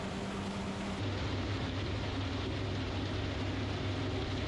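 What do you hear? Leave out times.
New Holland 38 flail chopper running at full speed, chopping corn stalks and blowing them into a chopper box.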